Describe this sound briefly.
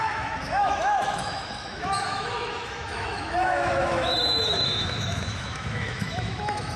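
Basketball being dribbled and bouncing on a hardwood gym floor.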